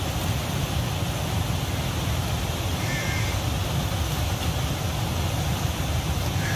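Muddy floodwater of a swollen river rushing past a barrage: a steady rushing noise with a heavy low rumble. A crow caws faintly twice, about two and a half seconds in and near the end.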